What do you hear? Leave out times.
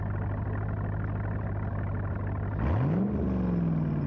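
Chevrolet C5 Corvette's 5.7-litre LS1 V8 through a MagnaFlow exhaust, heard at the tailpipes: the engine note climbs and falls repeatedly as the car accelerates and eases off on the road.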